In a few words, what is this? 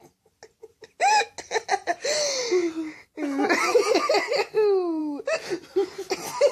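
laughter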